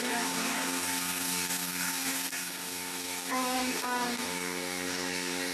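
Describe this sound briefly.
Dinair airbrush makeup compressor switched on.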